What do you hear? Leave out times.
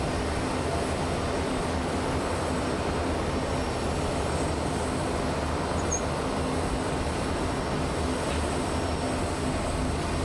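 Steady engine noise on an airfield flight line: a continuous low rumble with a constant hum and a faint high whine, unchanging throughout.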